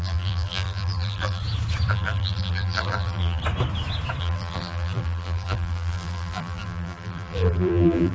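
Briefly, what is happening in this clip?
Backyard chickens clucking softly as they scratch and peck.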